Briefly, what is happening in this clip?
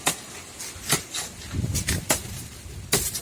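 Scattered sharp crackles and rustles, as of dry leaves and twigs underfoot, at irregular intervals.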